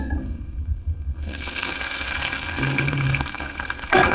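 Chopped tomatoes, onions and bell peppers sizzling in hot oil in a frying pan, a dense crackle of fine pops that comes in about one and a half seconds in. Near the end there is one sharp knock.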